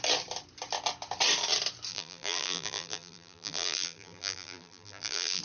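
Handling noise of plastic and rubber parts worked around a metal cable lug at the top of a cold shrink high-voltage cable termination: a run of clattering, scraping bursts, about five louder ones with smaller clicks in between.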